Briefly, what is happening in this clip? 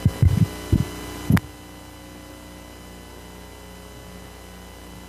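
Steady electrical mains hum through the recording's sound system.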